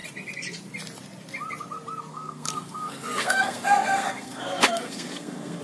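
Pond heron chicks calling: a quick run of about seven short, evenly spaced notes in the first half, then a few lower calls, with a couple of sharp clicks.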